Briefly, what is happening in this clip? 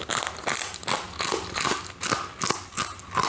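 Close-miked crunching and chewing of crispy sweet potato chips, sharp crackling bites coming in quick runs.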